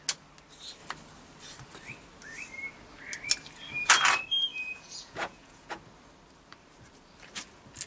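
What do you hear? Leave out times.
Scattered clicks, taps and light rattles of hands working a power drill's keyless chuck.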